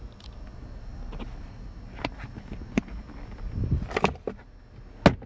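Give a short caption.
Owner's manual in its leather wallet being handled and put away.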